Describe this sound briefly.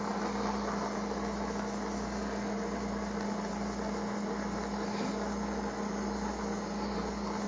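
Handheld plumbing torch burning steadily on low heat: a constant, even hum and hiss.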